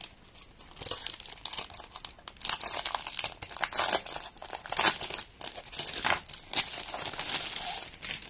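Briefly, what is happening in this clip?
Clear plastic packaging crinkling and rustling as it is handled and pulled open, in irregular bursts with short pauses.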